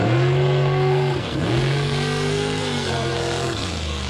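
Big off-road truck engine revved hard twice. Each time the pitch climbs, holds high for a second or two, then falls, with a short dip between the two revs about one and a half seconds in.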